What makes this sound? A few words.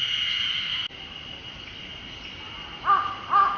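crow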